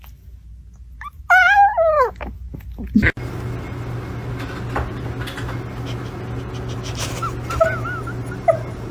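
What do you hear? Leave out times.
A dog whimpering.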